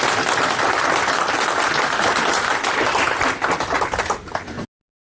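Audience applauding, a dense patter of many hands clapping that thins out near the end and cuts off abruptly about four and a half seconds in.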